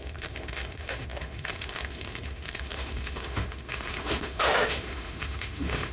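Packet wrapping crinkling as a tightly wrapped parcel is unwrapped by hand. It comes as an irregular run of crackles, with a louder rustle about four seconds in.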